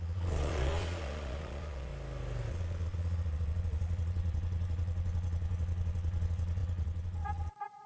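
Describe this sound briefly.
A 2020 Polaris RZR XP4 Turbo's turbocharged parallel-twin engine, on its stock exhaust, is cold-started.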